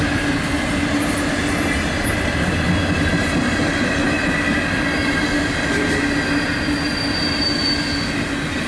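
Freight train cars rolling steadily past at close range: a dense rumble of wheels on rail with thin, steady squealing tones from the wheels, and a higher squeal from about six to eight seconds in.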